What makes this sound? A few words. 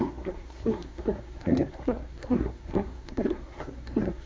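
gulping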